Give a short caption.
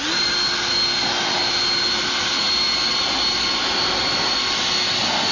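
EGO cordless electric leaf blower blowing off a riding mower.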